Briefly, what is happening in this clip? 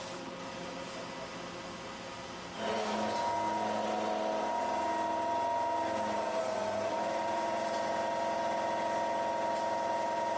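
Kitamura Bridgecenter-10 machining center face milling a metal block with a face mill on its BT50 spindle.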